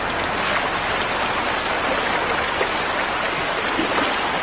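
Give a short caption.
Steady rushing of a rocky river's flowing water.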